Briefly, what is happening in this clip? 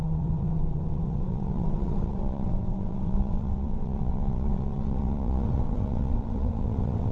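Fiat Stilo Abarth's 2.4-litre five-cylinder engine under way at track speed, heard from inside the car over a heavy low road rumble. The engine note rises and falls in long, slow sweeps.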